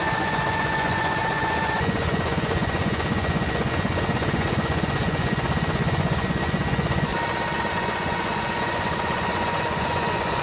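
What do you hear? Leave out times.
Helicopter turbine and rotor noise: a steady rushing sound with high, steady whining tones.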